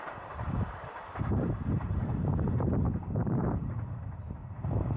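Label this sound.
train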